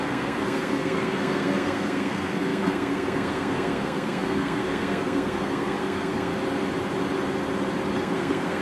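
Steady mechanical drone of car wash machinery, an even rushing noise with a constant low hum under it.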